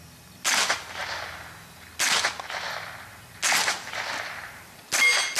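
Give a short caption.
Ruger 10/22 .22 LR carbine firing.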